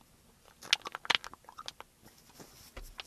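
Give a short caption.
Thin plastic water bottle crackling and crinkling as it is squeezed by hand, in several short bursts.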